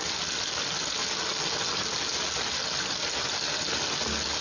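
Food frying in hot oil in a pan: a steady sizzling hiss with a few faint crackles.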